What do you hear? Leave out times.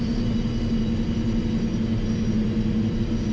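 Heavy farm machine's diesel engine running steadily, a constant low hum with no change in speed.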